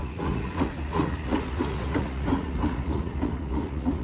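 Steam tank locomotive passing slowly while hauling a railcar: its exhaust chuffs in a steady rhythm of about three beats a second over a low rumble and hiss of steam.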